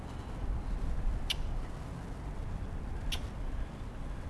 Fjellet Sør, Bergen, Norway - Activating Public Space
30 August 2012, ~18:00